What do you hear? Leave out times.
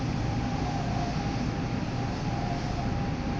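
Nagoya Municipal Subway Meijo Line train heard from inside the car as it runs into a station: a steady rumble and hiss with a faint, wavering whine.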